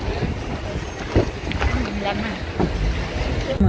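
A low, steady rumble with faint, indistinct voices over it; a voice starts speaking loudly near the end.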